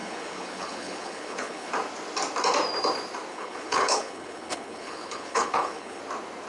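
Scattered clicks and knocks, a hand screwdriver and a duplex outlet against an electrical box as the outlet is pushed into place and screwed to the box. The sharpest come about 3 and 4 seconds in, with a pair near 6 seconds.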